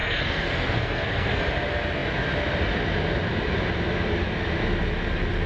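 Loud, steady dark ambient industrial drone from a live performance: a dense rumbling wash of noise with faint held tones and no beat or pauses.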